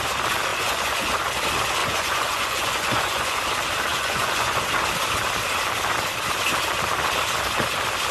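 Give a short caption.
Passenger express train coach running at speed, heard from the coach side: a steady, even rush of wheel-and-rail running noise.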